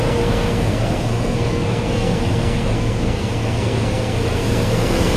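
Twin MAN V8 marine engines driving MJP 350X water jets, run up under throttle as the boat accelerates. It is a steady low engine drone over the rush of the jet wash.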